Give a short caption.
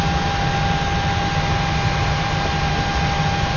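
Steady flight-deck background noise of a parked Boeing 737: a low rumble with fan and air-conditioning hiss and a thin steady whine.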